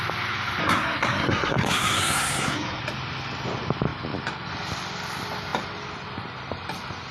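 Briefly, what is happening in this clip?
Metal spatula scraping and clinking against a kadhai as chopped bottle gourd is stirred.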